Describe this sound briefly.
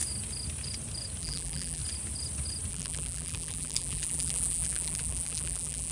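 Night insect chorus.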